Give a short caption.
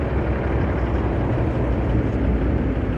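Semi truck's diesel engine running steadily at low revs while maneuvering, with two short bursts of air-brake hiss.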